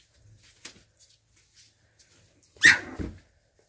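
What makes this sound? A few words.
puppy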